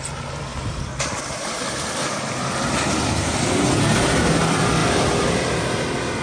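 Land Rover Discovery 4 driving past through mud on a dirt track: its engine and tyres grow louder as it approaches, peak about halfway through, then fade as it moves away. A single sharp click comes about half a second in.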